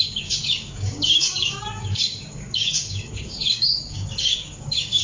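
Small birds chirping over and over, short high chirps about twice a second.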